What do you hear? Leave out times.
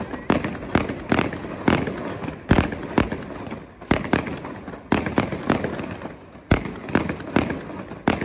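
Aerial fireworks display: shells bursting one after another.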